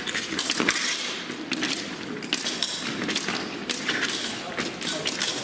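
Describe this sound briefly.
Epee fencers' footwork and blade contacts during a bout: a run of irregular taps, knocks and thuds, ending with a sharp cry as the fencers close.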